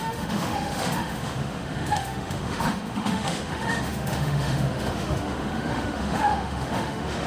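Manchester Metrolink tram (Bombardier M5000) rolling slowly around a curve over the track junction, its wheels knocking over the rail joints and points about once a second above a low rumble.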